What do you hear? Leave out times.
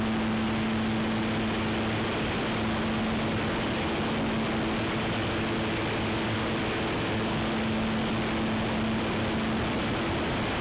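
Brushless electric motor and propeller of an RC Cub model airplane running in flight, heard close up from the onboard camera: a steady hum over a loud, even hiss.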